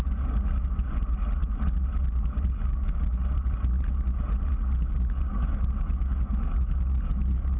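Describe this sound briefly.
Steady low rumble of wind buffeting and tyre-on-pavement noise from a bicycle rolling along a paved path, heard through a bike-mounted GoPro. Now and then a faint tick.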